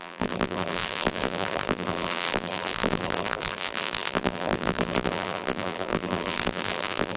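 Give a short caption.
Fireworks display: shells and cakes firing and bursting with sharp bangs, with hissing swells between the reports.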